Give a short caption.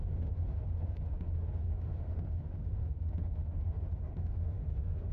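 Steady low rumble of a car heard from inside its cabin, with the engine running and rain on a wet road outside.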